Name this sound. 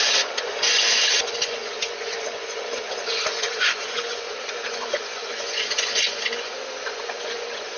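cat petting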